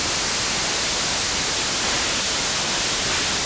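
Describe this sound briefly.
Loud, steady static hiss filling the recording, strongest in the upper range, with no other sound standing out above it.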